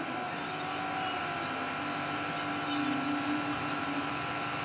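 A steady mechanical hum or rush, even in level, with a faint low steady tone joining about two seconds in.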